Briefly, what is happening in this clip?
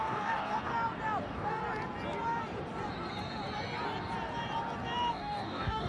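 Arena crowd noise: many voices shouting and calling at once from the stands and mat sides, with no single voice standing out.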